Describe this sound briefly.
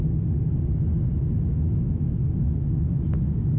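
Steady low roar of a four-engine Boeing 747 heard inside the passenger cabin during the climb after takeoff: engine and airflow noise.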